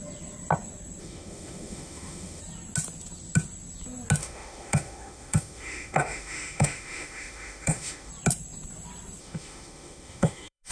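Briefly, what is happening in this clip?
Stone grinding stone knocking down onto a flat stone slab about a dozen times in an uneven beat, cracking whole spices before grinding.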